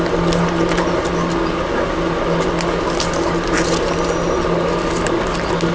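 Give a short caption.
Sheets of paper rustling and tapping as small hands shift and smooth them on a desk, with scattered light clicks and scrapes over a steady low hum.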